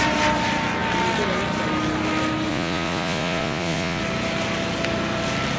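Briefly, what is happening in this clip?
Radio-controlled model helicopter flying aerobatic manoeuvres, its motor and rotor whine shifting slowly up and down in pitch.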